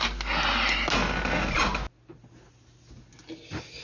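A plastic DVD case being handled: a few sharp clicks with rubbing and rustling for about two seconds, then an abrupt cut to near silence with a couple of faint ticks near the end.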